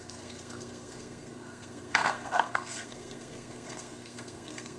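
Dog working a plastic Dog Brick treat puzzle with its nose and mouth: faint ticks of the plastic, then a quick cluster of clicks and knocks about two seconds in.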